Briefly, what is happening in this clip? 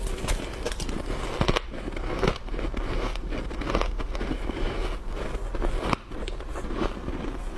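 Close-miked shaved ice being bitten, chewed and squeezed by hand, a dense, continuous run of crisp crunches and crackles over a steady low hum.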